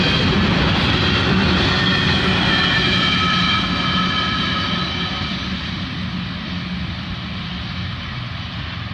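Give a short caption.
Intermodal freight cars rolling past at speed, wheels rumbling on the rails with high squealing tones over the rumble.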